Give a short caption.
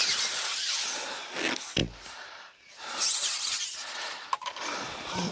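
Rubbing and rasping from a carbon fishing pole sliding through the angler's hands as he works it out to the spot, in three long stretches.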